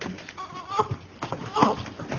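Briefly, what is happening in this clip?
A baby babbling, a few short wavering vocal sounds.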